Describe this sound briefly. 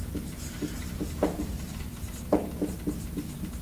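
Dry-erase marker writing on a whiteboard: short, irregular taps and strokes over a steady low room hum.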